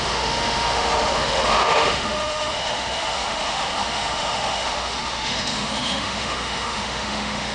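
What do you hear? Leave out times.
Lucas Mill swing-blade sawmill's engine running under load as its circular blade is pushed along a redwood log, cutting lumber. The sound is steady.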